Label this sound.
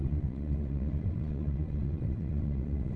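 airliner cabin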